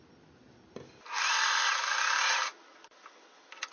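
Sewing machine running a short seam in one steady burst of about a second and a half, followed by a few small clicks near the end.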